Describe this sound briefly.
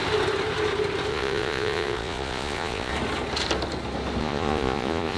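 A steady hiss comes in.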